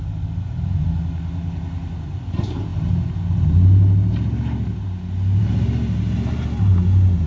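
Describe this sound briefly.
Off-road vehicle engines.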